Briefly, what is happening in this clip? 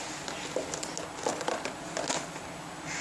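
Crinkling and clattering handling noise as a toddler plays with a plastic box and a soft toy on carpet: scattered faint clicks.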